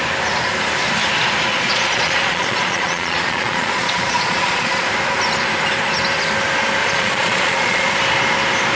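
Steady machinery running noise with a faint, even hum, unbroken throughout.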